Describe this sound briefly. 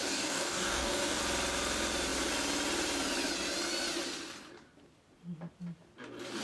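Electric sewing machine stitching a seam through quilt blocks in two runs.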